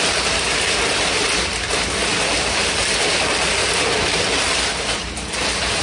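Plastic mailer bag rustling and crinkling as it is handled and rummaged through, with many small crackles.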